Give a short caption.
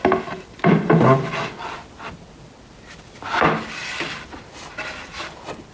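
Wooden table parts being handled and fitted together: a few sharp knocks as pieces are set down, with wood sliding and rubbing against wood between them.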